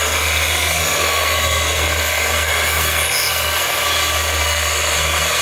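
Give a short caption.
Handheld machine polisher running on a car hood's paint.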